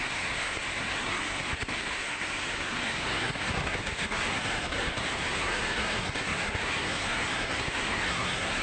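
Tender drumstick (moringa) pods and potato pieces frying in hot oil in a steel kadai: a loud, steady sizzle, with a few faint clicks as the pan is stirred.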